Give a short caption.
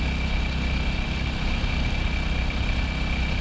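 1967 BSA B40 WD's single-cylinder four-stroke engine running steadily, with no marked revving, and a thin steady high whine alongside.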